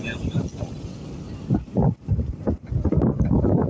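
Voices talking in snatches over a low rumble and wind buffeting the microphone; the talking is loudest in the last second.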